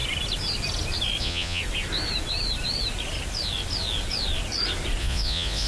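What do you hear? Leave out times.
Eurasian skylarks singing: a faint, unbroken stream of rapid high chirps and trills, with a few thin whistles mixed in.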